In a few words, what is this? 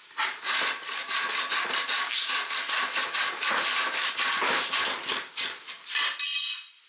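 handsaw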